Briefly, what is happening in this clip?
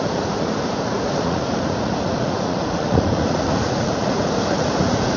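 Rough storm-swell surf breaking and washing up the beach, a steady rushing of water.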